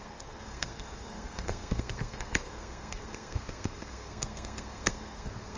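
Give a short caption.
Typing on a computer keyboard: faint, irregular key clicks with uneven gaps, a few strikes louder than the rest.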